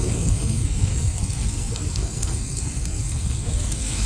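Fresh squid sizzling steadily on a hot barbecue flat plate, with a second squid laid onto the plate near the end.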